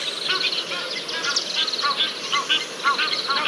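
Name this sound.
goose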